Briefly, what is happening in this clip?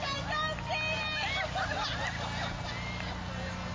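Riding lawnmower engine running steadily, with people shouting and laughing over it.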